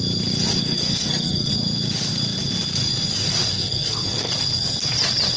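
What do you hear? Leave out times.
Outdoor rural ambience: steady high-pitched insect buzzing.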